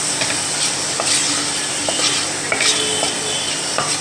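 Whole cumin seeds, a dried red chilli and a bay leaf sizzling in hot mustard oil in a wok, stirred with a wooden spatula that knocks lightly against the pan a few times.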